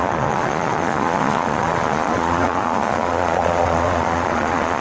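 Back-yard outdoor ambience: a steady rushing background noise that swells slightly about halfway through, with a faint low hum under the swell.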